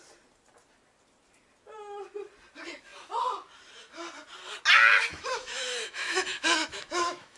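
A child laughing in short, breathy bursts after a quiet start, loudest about five seconds in.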